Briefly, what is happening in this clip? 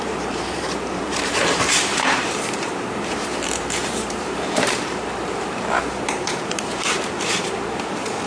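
Stiff cardboard pages and flaps of a children's lift-the-flap book being flapped and turned by a baby's hands: irregular sharp clacks and short paper rustles.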